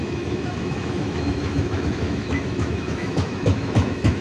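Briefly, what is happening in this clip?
Long freight train of loaded Talbot-type hopper wagons rolling past at speed, wheels clattering over rail joints with a run of sharp clicks.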